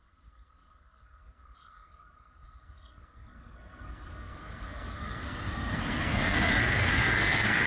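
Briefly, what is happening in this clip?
Deutsche Bahn class 442 Talent 2 electric multiple unit passing through a station without stopping.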